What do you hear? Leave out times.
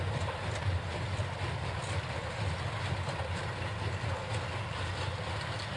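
Small narrow-gauge Orenstein & Koppel 0-8-0 tank steam locomotive working a train of empty cane wagons, giving a steady run of exhaust and rail noise that slowly gets quieter as it draws away.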